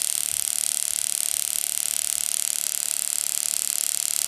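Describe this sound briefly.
Homemade mini spark-gap Tesla coil, powered by a mosquito swatter's 3 V to 6000 V high-voltage module, running with a steady high-pitched buzzing hiss. It starts abruptly.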